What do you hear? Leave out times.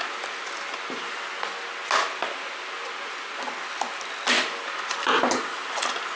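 Plastic shrink wrap and tape on a DVD case being pulled off and cut with scissors: scattered short rustles, snips and sharp clicks.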